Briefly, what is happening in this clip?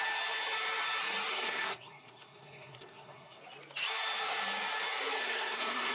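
Cordless drill spinning a rotary chimney brush on flexible rods inside a stainless-steel chimney pipe, scrubbing out soot.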